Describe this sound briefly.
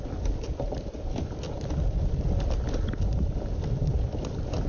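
Mountain bike riding over rough ground with wind buffeting the microphone: a steady heavy rumble with scattered rattles and clicks.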